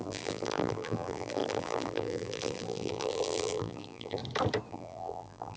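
MinnKota Ulterra electric trolling motor whining steadily, fading out about two-thirds of the way through. Two sharp knocks stand out, about half a second in and near the end, and a bird gives a few short chirps shortly before the second knock.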